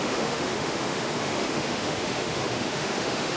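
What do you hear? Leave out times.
River water rushing through shallow whitewater rapids, a steady rush of water.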